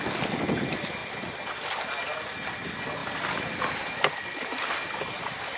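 Many small hanging wind bells tinkling in the breeze, with a single sharp knock about four seconds in.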